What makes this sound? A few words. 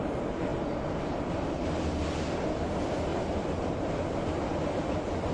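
subway train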